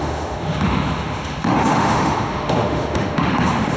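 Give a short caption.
Tennis racket and ball hits and ball bounces on an indoor hard court, echoing in the hall.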